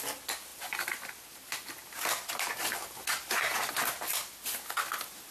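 Hands rummaging through packaging in a cardboard box, a quick run of irregular crinkles, crackles and taps from paper, cardboard and plastic being handled.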